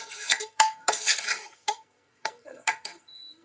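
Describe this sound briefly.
A spatula stirring and scraping chicken curry in a pressure cooker pot, with irregular scrapes and knocks against the pot.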